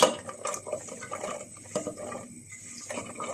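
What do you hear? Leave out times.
Handfuls of cut flat green beans dropping from a metal bowl into a stainless-steel pot of water, splashing and plopping in.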